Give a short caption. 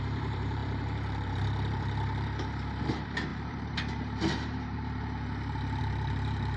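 Massey Ferguson tractor's diesel engine running steadily under load as it pulls a land leveller.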